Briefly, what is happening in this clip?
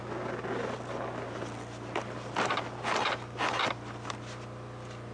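Wooden 2x4s and scrap boards knocking and clattering against one another as they are pulled out and handled, many separate sharp knocks through the whole stretch, over a steady low hum.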